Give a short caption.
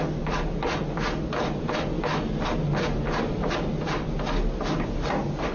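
Intake coupling being tightened by hand into the side of a Rheem gas furnace's sheet-metal cabinet.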